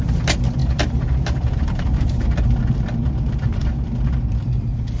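Steady low rumble of a moving car heard from inside the cabin, with a few sharp clicks in the first couple of seconds.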